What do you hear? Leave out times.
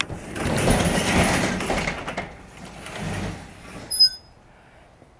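Hand-lifted sectional garage door rumbling open.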